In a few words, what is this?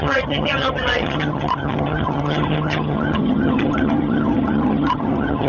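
police siren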